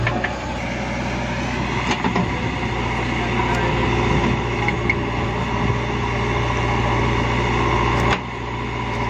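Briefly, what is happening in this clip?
JCB 3DX backhoe loader's diesel engine running steadily under load while the backhoe digs and loads soil.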